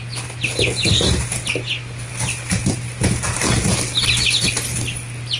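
Young chicks fighting: wings flapping and bodies scuffling in short bursts, about half a second in and again from about two and a half to three and a half seconds in, with short high peeps throughout.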